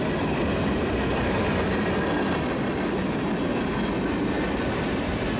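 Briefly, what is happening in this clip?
Freight cars of a long mixed freight train rolling past close by: a steady rumble and clatter of steel wheels on the rails.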